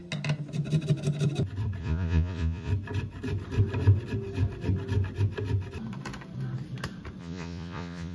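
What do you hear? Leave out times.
Block of parmesan being grated on a flat handheld stainless-steel grater.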